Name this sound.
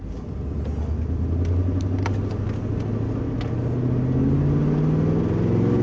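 car engine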